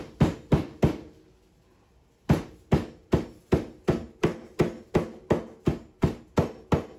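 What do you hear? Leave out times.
Metal meat-tenderizer mallet pounding dried bread in a plastic zip-top bag against the countertop, crushing it into breadcrumbs.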